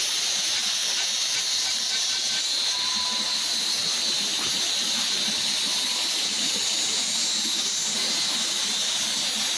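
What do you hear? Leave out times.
Steady, faint, high-pitched outdoor hiss with no distinct events, the background of a wet, misty hillside.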